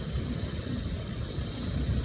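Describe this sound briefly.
An airship's engines and propellers running steadily at low power.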